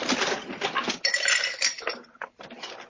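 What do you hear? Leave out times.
Ice cubes clattering and clinking.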